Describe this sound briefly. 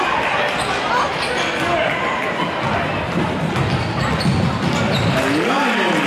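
Basketball being dribbled on a hardwood gym floor over steady crowd and bench voices.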